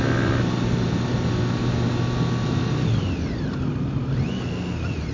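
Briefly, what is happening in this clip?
2014 Triumph Street Triple R's 675 cc inline-three engine under way, pulling up through the revs, rolling off and pulling again.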